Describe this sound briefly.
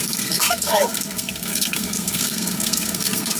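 Battered lotus-root slices deep-frying in hot oil: a steady, dense crackling sizzle.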